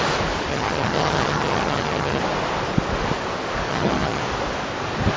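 Ocean surf washing against the rocks, a steady rushing roar that is a little louder at the start and eases slightly, with wind buffeting the microphone now and then.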